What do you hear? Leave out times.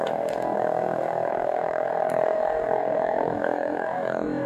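Vacuum pump of a CASO FastVac 500 commercial vacuum sealer starting up and running loud and steady while it draws the air out of a bag.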